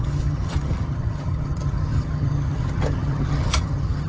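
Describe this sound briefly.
A fishing boat's engine running steadily as a loud, even low drone.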